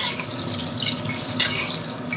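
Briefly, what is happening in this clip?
Diced chicken sizzling in oil in a steel wok, with a steady fine crackle throughout, while a metal spatula and strainer are worked through the pieces with small clicks and scrapes.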